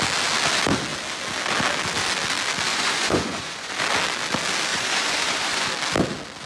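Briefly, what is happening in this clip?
Fireworks display.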